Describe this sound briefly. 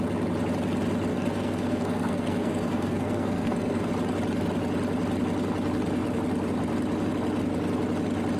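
Yakovlev Yak-52's nine-cylinder radial engine idling steadily with the propeller turning, during a ground engine run after start-up.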